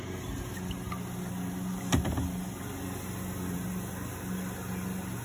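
A motor running with a steady low hum, and one sharp knock about two seconds in as the bait tank's lid is opened.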